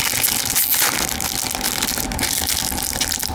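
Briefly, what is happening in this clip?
Panini Chronicles trading-card pack's foil wrapper crinkling and crackling as it is handled and opened, with a few soft handling thumps.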